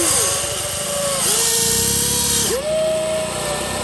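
Electric motors of a Huina RC excavator whining as the boom and bucket dig into loose sand. Several whines start and stop one after another, one sagging in pitch as it cuts out right at the start. Two bursts of gritty hiss come near the start and from about one and a half to nearly three seconds in.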